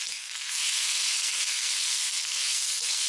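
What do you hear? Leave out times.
Onion paste frying in hot oil: a loud, steady sizzle, with a few light clicks.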